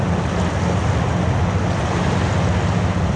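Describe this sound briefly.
Steady seaside ambience: a low droning rumble under a soft wash of wind and sea water.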